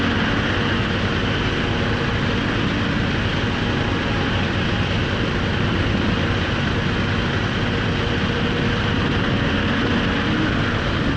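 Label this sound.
dump truck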